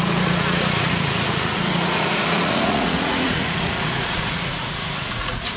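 A motor vehicle's engine running close by with a steady low hum that slowly fades away.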